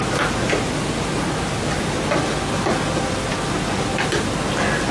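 A handful of faint, irregular clicks of a metal hook tapping and scraping the plastic pegs of a rubber-band loom as bands are looped over.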